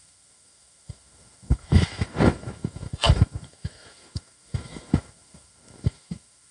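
Irregular dull thumps and knocks, bunched together about one and a half seconds in, with one sharp click near the middle and a few scattered knocks after it.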